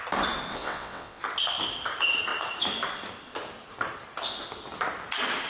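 Table tennis rally: the ball clicking sharply off the bats and the table, several hits a second, echoing in a large hall, with short squeaks of shoes on the sports floor in between.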